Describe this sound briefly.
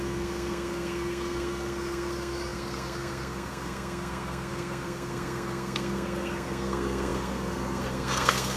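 Electric trolling motor on a bass boat's bow humming steadily.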